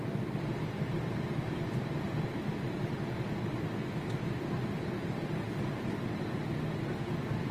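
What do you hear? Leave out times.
Steady low rushing noise of an airliner cabin in flight, the engines and airflow heard from inside the plane.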